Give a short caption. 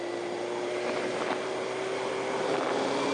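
Motorcycle engine running at highway speed, its note creeping slowly upward, under wind rushing over the microphone.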